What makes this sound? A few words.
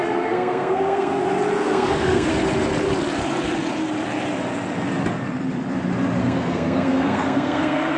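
race car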